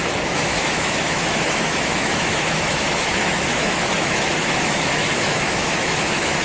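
Steady rain falling and splashing into puddles on the ground, an even hiss with no breaks.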